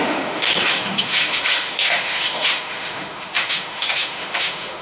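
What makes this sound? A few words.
clicks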